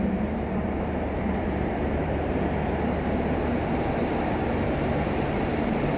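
Electric commuter train pulling into an enclosed concrete station platform, a steady rumble of wheels and traction gear that grows slightly louder as it comes past, with a short hiss near the end.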